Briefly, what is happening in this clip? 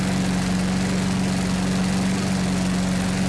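Briggs & Stratton 190cc single-cylinder four-stroke engine on a Craftsman self-propelled push mower running steadily. It is running again after its spark plug and ignition were checked.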